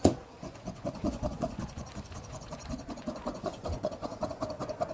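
Tailor's shears cutting through woven cloth on a table: a run of quiet, irregular snips with cloth rustling, after a single sharp click just after the start.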